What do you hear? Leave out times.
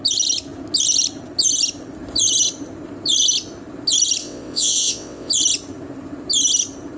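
Budgerigar chick giving repeated short, shrill begging calls while being hand-fed from a syringe.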